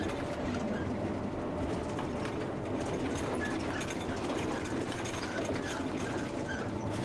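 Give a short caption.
A 1949 type N two-axle tram running, heard from inside the cab: a steady rumble and rattle of the wheels on the rails.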